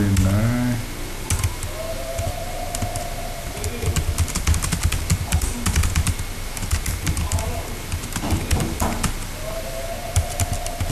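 Typing on a computer keyboard: a run of irregular keystroke clicks as a line of text is entered.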